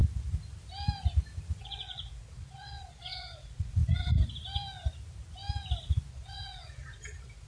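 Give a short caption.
A cat meowing repeatedly.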